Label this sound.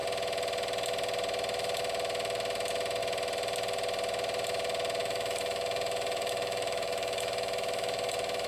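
machine hum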